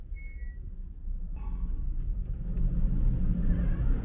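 Steady low rumble of a large ferry's engines and machinery, growing louder after about a second, with a brief high squeak near the start.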